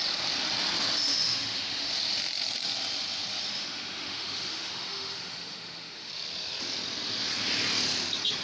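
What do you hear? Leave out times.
Petrol string trimmer (brush cutter with nylon line) engine running with a steady high whine, while road traffic passes.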